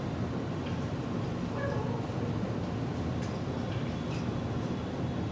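Steady background hum and hiss, with faint scratches of a marker writing on a whiteboard.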